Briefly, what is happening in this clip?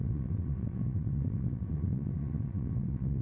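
Tow boat's engine running steadily at towing speed, with a dense low rush underneath.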